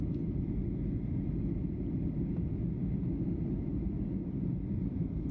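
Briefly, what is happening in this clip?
Steady cabin noise of a Boeing 737-800 airliner in descent: the CFM56 engines and the rush of air over the fuselage make a constant low rumble.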